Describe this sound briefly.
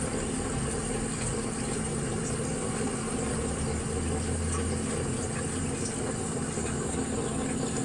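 HC Wine Glass 200 aquarium protein skimmer running: a steady pump hum under a dense rushing hiss of air and water churning into foam.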